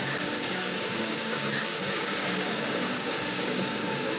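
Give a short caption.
Lego Power Functions motors driving a Lego ski lift and conveyor, running as a steady whirring hiss with the plastic parts rattling.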